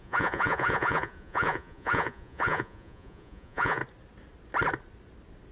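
Airsoft rifle firing nine single shots, the first four in quick succession and the rest more slowly spaced, each a sharp crack with a short ringing note.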